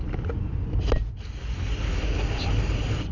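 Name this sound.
aerosol spray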